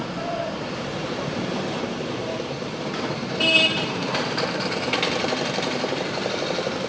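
Steady background traffic noise, with a vehicle horn tooting briefly about three and a half seconds in and again right at the end.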